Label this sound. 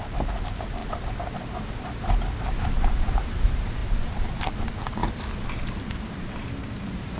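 fillet knife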